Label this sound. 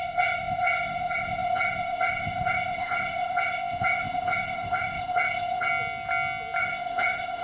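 crossing bell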